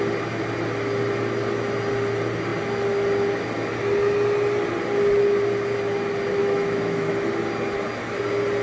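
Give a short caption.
Workhorse commercial upright vacuum cleaner running steadily as it is pushed over carpet, its motor giving a constant hum and whine while it pulls up dry soil.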